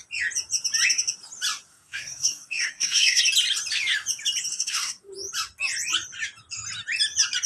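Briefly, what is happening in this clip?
A chorus of many caged birds of mixed kinds in an aviary, chirping and calling over one another without a break, mostly high-pitched.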